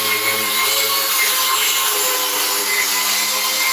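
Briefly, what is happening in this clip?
A vehicle's engine droning steadily with road noise, heard from inside the cab while driving, its pitch wavering slightly with speed.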